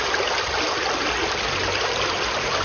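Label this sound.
river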